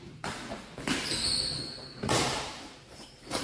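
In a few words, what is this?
badminton racket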